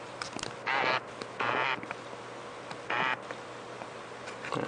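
Small camcorder zoom motor whirring in three short buzzy bursts as the lens zooms in, with a faint click before the first.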